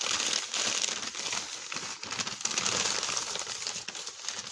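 Continuous crinkling and rustling of packaging being handled.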